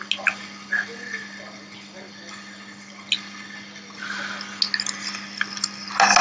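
Soft clicks of fingertips tapping smartphone touchscreens, then rustling handling noise with a couple of louder knocks as the camera is picked up and moved, over a steady low hum.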